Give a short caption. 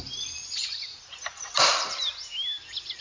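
Small birds chirping and trilling.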